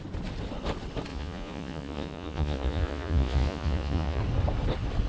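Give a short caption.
Mountain bike riding over dry leaves and dirt singletrack, tyres crunching through the leaves with scattered clicks and rattles from the bike, under wind noise on the microphone.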